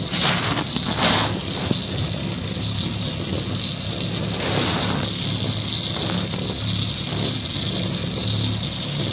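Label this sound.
toy motor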